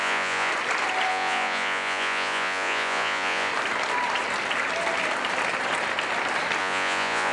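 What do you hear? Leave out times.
Audience applauding steadily throughout.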